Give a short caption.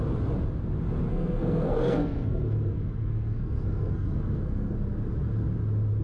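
Ford 347 stroker small-block V8 with Holley EFI, heard from inside the car's cabin, accelerating through the gears. The engine note climbs and drops back at each shift, several times over, with a steadier cruising stretch between the two runs.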